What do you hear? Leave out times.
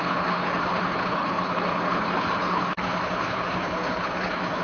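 Vehicle engine idling steadily.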